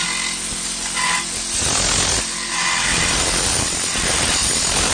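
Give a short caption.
Parkside 12V cordless reciprocating saw, mounted under a table as a precision saw, running and cutting through thin aluminium sheet: the motor's steady buzz with the blade rasping in the metal. The sound thins out at a few moments as the feed eases.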